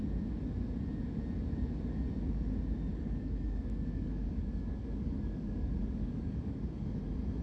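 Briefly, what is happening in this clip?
Airbus A320 cabin noise on approach: the steady rumble of the engines and rushing air over the wing, with a faint engine whine that drifts slowly in pitch.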